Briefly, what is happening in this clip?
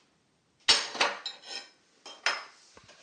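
Cast iron cooktop lids of a Shipmate 212 wood-and-coal ship's range being lifted off to open the firebox. It begins with a scraping metal rattle.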